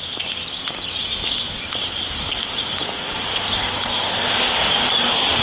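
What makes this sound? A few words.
footsteps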